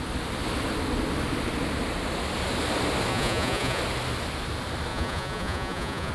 淺水灣, 三芝區後厝里, New Taipei City - Sound of the waves
Waterfront Park, At the beach, Sound of the waves, Aircraft flying through
Sanzhi District, New Taipei City, Taiwan